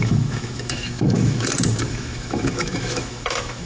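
Small metal carburetor parts clicking and scraping as an Edelbrock four-barrel carburetor's float assembly is worked loose by hand and a screwdriver is used on a second carburetor. There are scattered sharp clicks, the loudest just over a second in, over a faint steady hum.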